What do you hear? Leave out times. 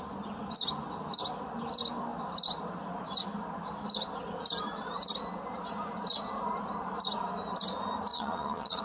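Female merlin calling.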